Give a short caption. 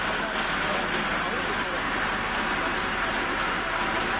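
A fire engine's engine running steadily, a constant drone, with several people talking indistinctly over it.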